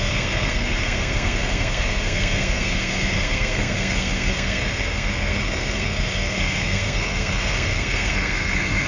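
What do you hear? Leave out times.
Heavy construction machinery running steadily: the diesel engines of a tracked excavator and a road roller, with a low, even drone.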